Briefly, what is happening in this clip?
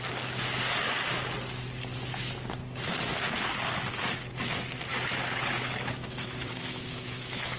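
Plastic bag crinkling and rustling in irregular bursts as it is handled and emptied of animal feed, over a low steady hum.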